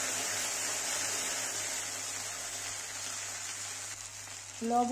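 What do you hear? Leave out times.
Ginger and cumin paste sizzling in hot oil with whole spices in a steel kadai, being stirred with a metal spatula.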